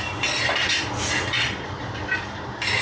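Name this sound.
spoon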